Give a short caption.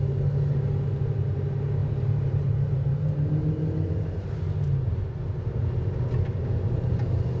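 Car engine and road noise heard from inside the cabin as the car is driven at speed on a race track, a steady low engine drone whose note dips and changes pitch briefly a few times.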